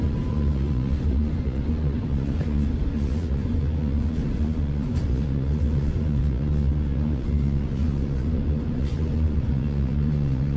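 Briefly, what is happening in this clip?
Steady low engine rumble with a constant low hum that runs unchanged throughout.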